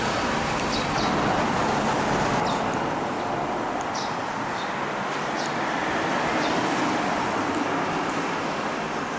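Steady city traffic hum with no clear single vehicle, coming through from outside. A few short high chirps are scattered through it.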